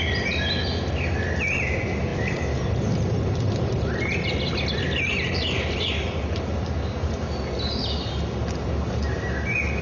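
Forest ambience: several birds chirping and singing over a steady low background noise, cutting in just after a moment of silence.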